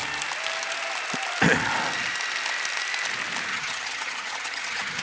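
Audience applauding steadily, with one sharp thump about one and a half seconds in.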